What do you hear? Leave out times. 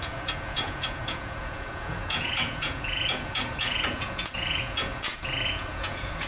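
Stick arc welder crackling in short, irregular sharp snaps as the electrode strikes and breaks its arc on the tricycle sidecar's steel frame.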